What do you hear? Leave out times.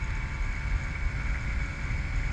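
WSK 125 two-stroke single-cylinder engine, fitted with a Dellorto PHBG carburettor and CDI ignition, pulling under throttle.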